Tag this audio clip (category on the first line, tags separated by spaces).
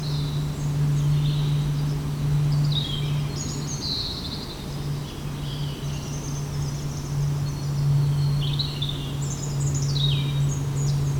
Soundscapes > Nature
sound-installation field-recording raspberry-pi